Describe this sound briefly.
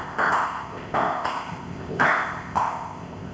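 Table tennis rally: a celluloid ball clicking off the paddles and bouncing on the table.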